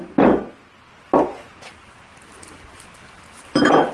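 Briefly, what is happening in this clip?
Cast-iron camshaft gear with its shaft, a collar and pipe fittings set down on a workbench one after another: about four hard knocks.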